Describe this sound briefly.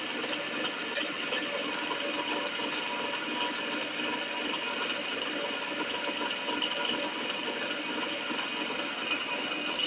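Stone CNC router's spindle motor running with a steady machine hum and whine.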